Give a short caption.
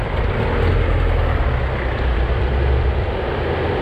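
City street traffic: motor vehicle engines, including a bus, running and passing close by, with a steady rumble throughout.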